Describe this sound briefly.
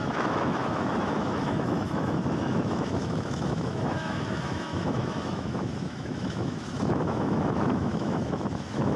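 Train running as it pulls away, a steady rough noise that swells and dips, with faint thin high tones a couple of times early on.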